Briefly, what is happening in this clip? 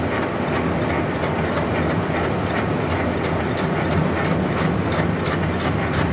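WEISS WBL210D bench lathe running with a steady motor hum while its tool turns a large rusty workpiece.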